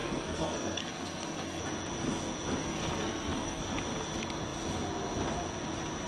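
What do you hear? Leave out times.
Pullman Standard R46 subway car running on elevated track, heard from inside the car: a steady rumble of wheels on rail.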